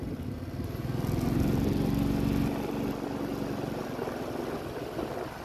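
A motor vehicle engine hums, growing loudest about one and a half to two and a half seconds in and then easing off, over steady street noise.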